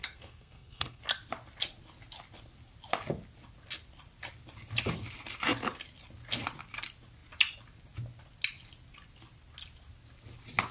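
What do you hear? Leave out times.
Close-up chewing and biting of a fast-food breakfast of bacon, sausage, hash brown and pancakes, with many sharp, crunchy clicks at an irregular pace.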